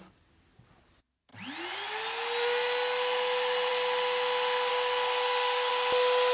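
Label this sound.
trim router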